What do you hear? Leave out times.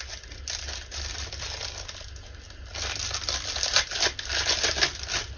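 Clear plastic bag crinkling and crackling as hands pull it open.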